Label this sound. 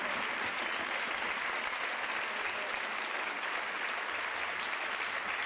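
audience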